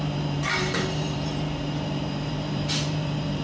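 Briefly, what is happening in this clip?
Steady hum of kitchen machinery.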